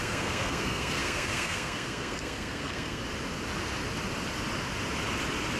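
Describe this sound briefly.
Heavy surf breaking against a rocky shoreline: a constant loud rush of crashing waves and churning foam, with wind on the microphone.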